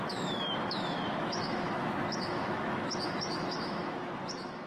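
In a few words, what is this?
bird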